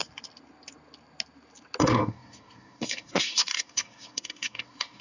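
Side-cutting nippers snipping support material off a white 3D-printed plastic part: irregular sharp clicks and snaps as bits of plastic break away, with scraping of the plastic in gloved hands. The loudest moments are a longer crunch about two seconds in and a sharp snap about three and a half seconds in.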